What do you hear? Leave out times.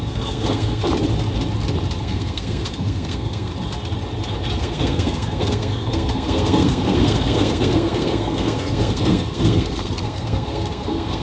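Passenger train running along the track, heard from inside the coach.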